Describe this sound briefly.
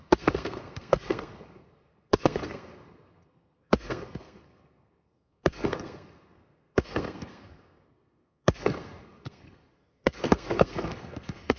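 Aerial fireworks bursting overhead: sharp bangs, each trailing off in an echo.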